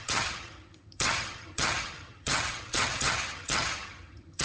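Gunshots fired singly in quick succession, about eight in under five seconds, some a fraction of a second apart. Each shot is a sharp crack that rings out in the reverberant indoor range.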